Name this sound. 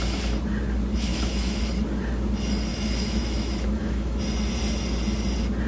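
blowing through straw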